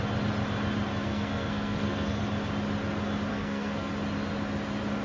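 A steady low mechanical hum over a rough rumble, fading only slightly.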